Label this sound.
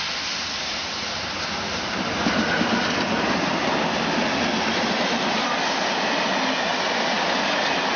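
passenger train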